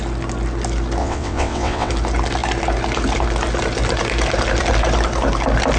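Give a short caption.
Wire balloon whisk beating Yorkshire pudding batter in a glass measuring jug: rapid clicking of the wires against the glass with a wet stirring of the batter.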